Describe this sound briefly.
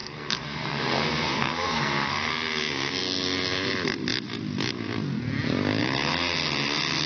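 Pit bikes' small single-cylinder engines racing on a dirt track, revving up and down over and over as the riders accelerate and ease off through the corners.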